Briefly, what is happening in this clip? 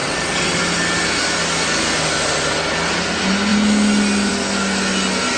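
Hand saw cutting through a wooden board, the blade rasping back and forth through the wood.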